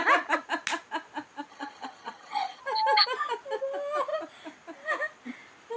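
Women laughing together: a loud burst at the start breaks into short, rhythmic chuckles and giggles, then dies away about five and a half seconds in.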